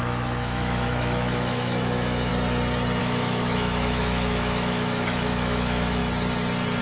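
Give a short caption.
Vermeer wood chipper running and chipping wood: a steady engine drone under a broad rushing, crackling noise.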